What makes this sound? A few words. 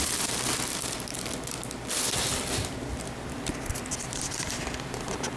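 play tunnel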